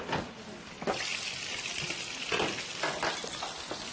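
Beef-and-pork burger patty sizzling as it pan-grills in a frying pan, the sizzle rising about a second in and holding steady. A few sharp clicks of pan and utensils sound over it.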